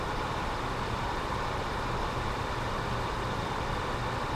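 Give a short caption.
Steady hiss with a low hum beneath it: line noise on a web-conference audio feed while the presenter's microphone is not coming through.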